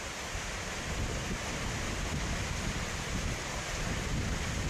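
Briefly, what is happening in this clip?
Heavy, steady tropical rain falling.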